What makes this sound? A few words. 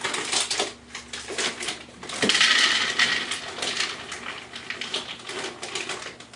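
glassware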